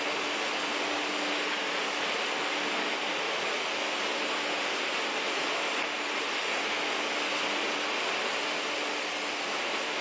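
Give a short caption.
Beam saw with an 11 kW saw motor running steadily: a loud, even rushing noise over a low steady hum, with no break.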